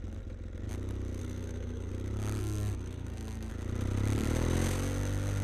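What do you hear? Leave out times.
BMW F800ST's parallel-twin engine through a Blue Flame twin-port exhaust with both baffles in, running at low revs in traffic.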